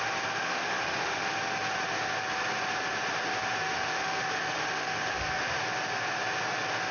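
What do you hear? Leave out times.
AMD FX-8320's stock CPU cooler fan running: a steady whoosh with a high whine.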